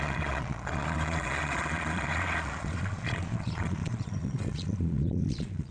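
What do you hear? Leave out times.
Distant Belarus tractor diesel engine running steadily at idle.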